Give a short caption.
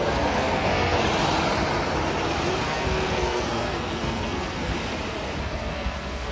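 Articulated city bus passing close and pulling away.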